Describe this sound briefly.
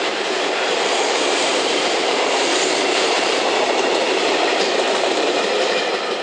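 Container freight train passing at speed, hauled by an EF210 electric locomotive with an unpowered EF66 locomotive and sixteen container wagons behind: loud, steady wheel-on-rail noise.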